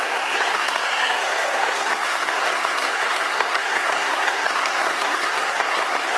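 Large crowd applauding steadily, an even wash of clapping.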